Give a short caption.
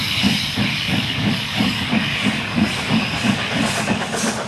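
Steam locomotive working hard, its exhaust beating in a steady rhythmic chuff with a hiss of steam, growing louder as it approaches.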